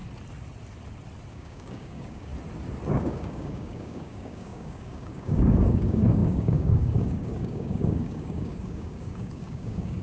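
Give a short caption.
Steady rain with thunder.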